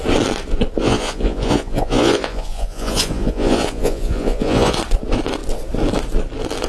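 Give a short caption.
Ice chunks being bitten and chewed, a steady run of sharp cracks and crunches as the ice breaks between the teeth.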